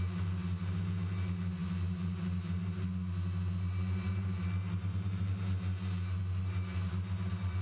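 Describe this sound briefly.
Quadcopter drone's electric motors and propellers running steadily in flight, a loud buzzing drone whose pitch dips and rises a few times as the motors change speed, heard from the camera carried on the aircraft.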